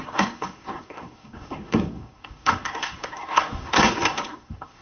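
Irregular knocks, thumps and rustling of a person moving about and handling things in a small room, with the loudest thump about four seconds in.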